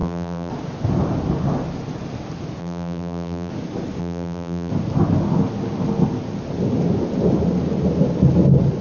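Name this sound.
thunder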